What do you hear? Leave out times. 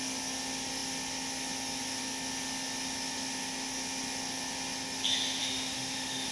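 Steady hum of a running motor, with several fixed tones and a high hiss, broken by a few short knocks.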